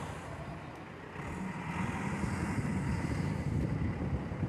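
Backhoe loader's diesel engine working under load as it pushes a heavy boat trailer across wet sand, a steady rumble that swells about one and a half seconds in.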